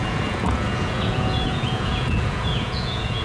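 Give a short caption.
Steady low drone of a Claas Jaguar 970 forage harvester and a tractor working across the field, chopping whole-crop triticale. A few short high chirps and two sharp clicks sound over it.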